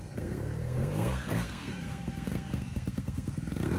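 Trials motorcycle engine revved in short bursts under load as the bike climbs a steep dirt bank, the pitch rising and falling with the throttle. The loudest rev rises sharply near the end.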